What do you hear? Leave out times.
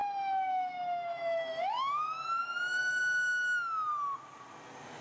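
Fire engine siren on a slow wail: each cycle climbs quickly to a high pitch, holds briefly.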